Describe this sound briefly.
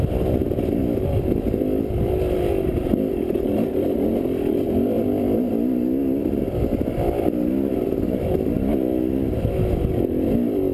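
Dirt bike engine being ridden on a rough single-track trail, its pitch rising and falling over and over as the throttle is worked through the turns and bumps.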